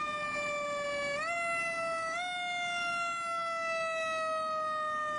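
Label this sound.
fire truck siren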